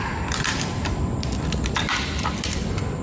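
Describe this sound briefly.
Footsteps crunching and scraping on a concrete floor strewn with grit and debris: a few single crunches.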